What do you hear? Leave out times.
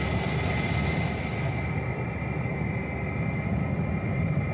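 Jet engines of an Airbus A320-family airliner running on the runway: a steady high whine over a low rumble, slowly getting quieter.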